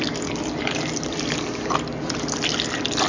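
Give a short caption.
Metal spoon stirring raw chopped pork in a wet red chile-and-vinegar seasoning in a metal pot: faint wet squelching with light scattered clicks.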